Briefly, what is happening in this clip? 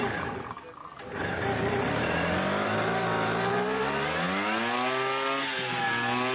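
Small two-stroke moped engine being revved hard, sounding like a Formula 1 car.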